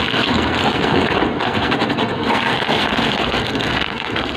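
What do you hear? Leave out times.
Plastic courier pouch crinkling and rustling as hands press, smooth and grip it.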